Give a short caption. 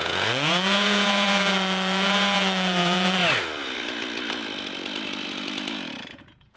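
A Stihl two-stroke chainsaw revving and cutting through a log, its pitch sagging as the chain bites into the wood and holding high in two long full-throttle stretches.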